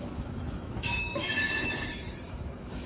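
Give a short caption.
Humsafar Express passenger train running on the track.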